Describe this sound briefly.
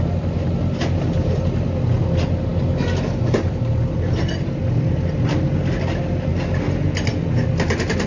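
JCB 3DX backhoe loader's diesel engine running steadily under load while digging, with scattered knocks and clatter from the bucket working broken rock and soil.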